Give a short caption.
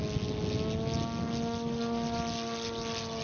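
The propeller drone of an electric giant-scale P-51D Mustang RC model in flight: a 24x8 two-blade propeller turned by a brushless motor, with no sound generator fitted.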